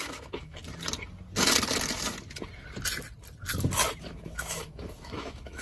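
A paper fry bag rustling and crinkling as fries are pulled out, and crispy seasoned fries being bitten and chewed, in short irregular bursts.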